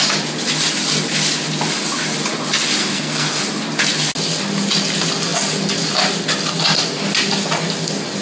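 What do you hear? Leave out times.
Rubber-gloved hands scrubbing shampoo into a wet Yorkshire terrier's coat: irregular wet crackling and squelching, over a steady low hum.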